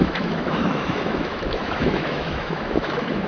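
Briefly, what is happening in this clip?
Fast river water rushing and splashing close by, with irregular small splashes and knocks against an inflatable kayak.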